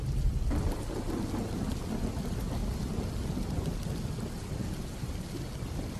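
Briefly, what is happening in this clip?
Steady rain with rolling thunder.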